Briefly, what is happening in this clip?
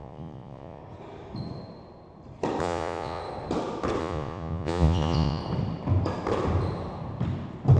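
Squash rally: the ball smacking off rackets and the front wall in quick sharp hits, with short high squeaks of court shoes on the wooden floor, echoing in the enclosed court.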